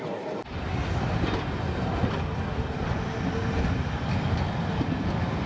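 Railway carriage running at speed, heard from inside: a loud, steady, deep rumble of wheels on rails. It starts suddenly about half a second in.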